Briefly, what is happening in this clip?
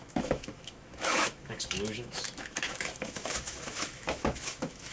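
Trading card pack wrapper crinkling and tearing open, with cards being handled: a single click.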